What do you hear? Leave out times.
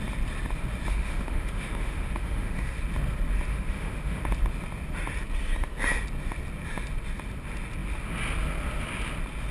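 Wind buffeting the microphone of a GoPro mounted on a moving bicycle, a steady low rumble mixed with the hiss of tyres on pavement and occasional faint knocks.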